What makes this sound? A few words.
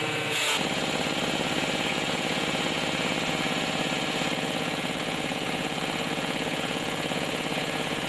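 chaff cutter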